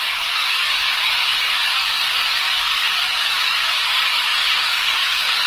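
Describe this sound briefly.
Steady, even hiss of in-flight cockpit noise heard through a Harmon Rocket II's intercom. It has little low rumble and no engine note standing out.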